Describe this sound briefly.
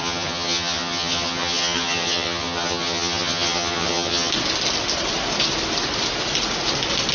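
Heavy rain falling on a wet timber boardwalk.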